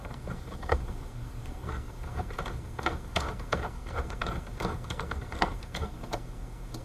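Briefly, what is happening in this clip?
Light, irregular clicks and taps of a 92 mm aluminium throttle body and its bolts being handled and fitted loosely onto an intake manifold.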